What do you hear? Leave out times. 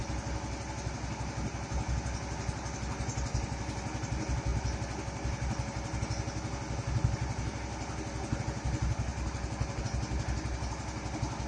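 Engine-driven power rice thresher running steadily.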